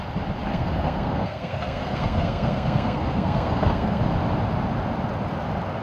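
Wind buffeting the microphone over the steady wash of surf on the beach, a noisy rush that swells about half a second in and then holds.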